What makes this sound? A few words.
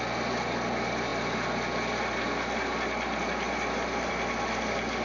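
metal lathe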